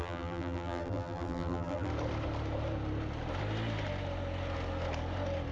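Motorcycle engine running as the bike is ridden along, its note shifting a little past halfway through.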